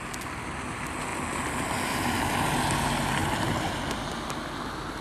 Sound effects > Vehicles
car rain 04
A recording of a car passing by on Insinöörinkatu 30 in the Hervanta area of Tampere. It was collected on November 7th in the afternoon using iPhone 11. There was light rain and the ground was slightly wet. The sound includes the car engine and the noise from the tires on the wet road.
car, engine, rain, vehicle